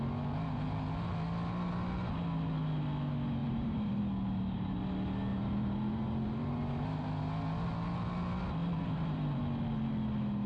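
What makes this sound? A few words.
race car engine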